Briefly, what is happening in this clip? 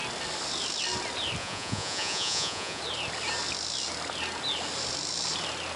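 Insect chorus.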